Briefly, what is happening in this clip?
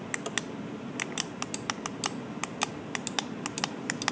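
12 V relays on an RF remote-control receiver board clicking as they toggle in latching mode, along with the remote's button presses.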